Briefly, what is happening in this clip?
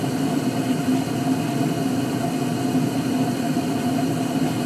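York gas furnace running with its burners lit.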